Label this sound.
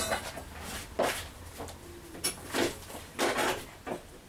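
tools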